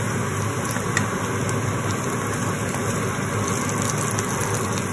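Chopped onions, with grated ginger and green chilli, sizzling steadily as they fry in butter and oil in a kadai, with a wooden spatula stirring them and now and then tapping or scraping the pan.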